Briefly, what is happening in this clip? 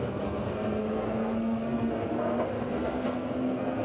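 London Underground 1967 Tube Stock train accelerating out of a station, heard from inside the carriage: a whine that rises steadily in pitch over the loud running rumble of the train.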